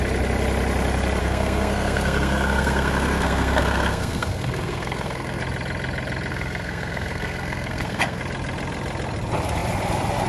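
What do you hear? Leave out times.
Kubota L3408DI tractor's diesel engine running steadily as it pulls a cassava-digging shank through the soil.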